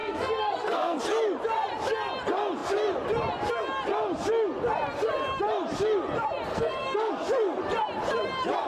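Crowd of marching protesters chanting loudly in unison: a rhythmic shouted chant of about two beats a second, repeated over and over.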